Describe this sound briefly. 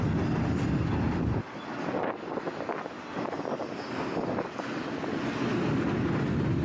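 Double-stack container freight train rolling past with a steady rumble of cars on the rails.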